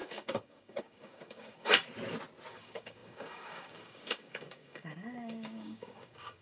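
Cardboard box being cut open and its flaps pulled back: scraping, rustling and knocking of cardboard, with one sharp knock about one and a half seconds in. A brief pitched hum sounds about four and a half seconds in.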